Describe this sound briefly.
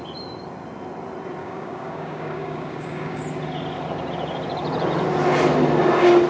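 Birds chirping.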